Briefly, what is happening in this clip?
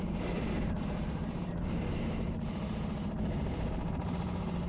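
A boat engine running steadily with a low hum, mixed with wind noise on the microphone and water.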